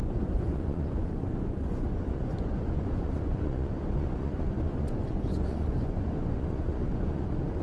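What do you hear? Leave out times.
Steady low rumble of tyre and road noise inside a car driving on a snowy highway.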